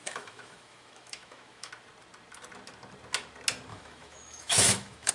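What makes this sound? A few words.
cordless drill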